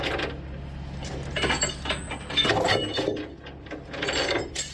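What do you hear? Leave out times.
Load chains clanking and a ratchet chain binder being worked to release the tie-down chains.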